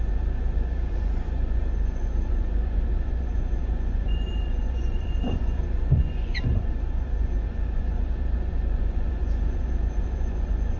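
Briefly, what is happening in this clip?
Steady low rumble of a car in slow, stop-and-go city traffic, heard from inside the cabin, with a few faint clicks and knocks.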